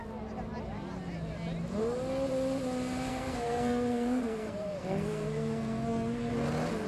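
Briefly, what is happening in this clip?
Autocross car engines revving hard on a dirt track, the pitch rising and falling with throttle and gear changes.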